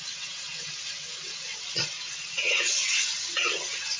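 Chicken feet sizzling low and steady in a wok, then a metal spatula clicks against the wok about two seconds in and scrapes and clatters over the pan a few times as the feet are stirred.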